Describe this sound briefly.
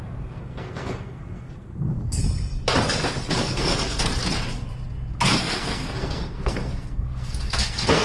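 Metal wire shelving racks clattering and scraping as they are handled and dropped, in irregular bursts, over a steady low hum.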